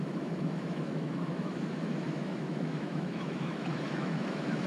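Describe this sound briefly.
Steady rush of ocean surf washing over shoreline rocks.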